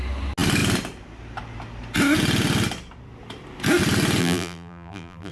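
Pneumatic impact wrench hammering on a car's wheel bolts in four short bursts of about half a second to a second each, with short pauses between them.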